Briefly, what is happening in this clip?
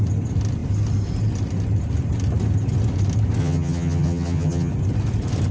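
A vehicle driving slowly on a dirt road, heard from inside the cabin: a steady low engine and road rumble.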